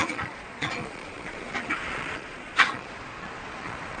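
Four short, sharp clicks at uneven intervals over a faint steady hiss, the last one the loudest.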